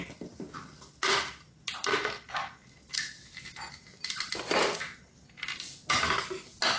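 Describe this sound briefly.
A spoon scraping ground roasted peanuts out of a plastic chopper jar into a glass bowl: several short, irregular scrapes and knocks of the spoon against the jar, with the crumbly peanut meal falling.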